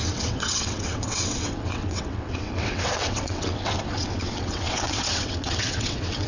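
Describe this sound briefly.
Close-up mouth sounds of a man eating chicken curry and puri by hand: irregular chewing, lip smacks and bites.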